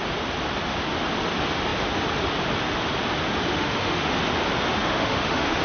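Water rushing steadily down a river-rapids raft ride's chute, a constant waterfall-like rush.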